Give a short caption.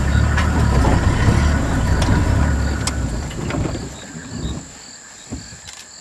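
Safari vehicle driving on a rough dirt track, its engine running as a steady low rumble with scattered knocks and rattles from the bumps.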